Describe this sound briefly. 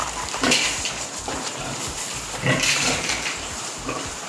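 A boar grunting in short bursts while it feeds from a hand-held bowl.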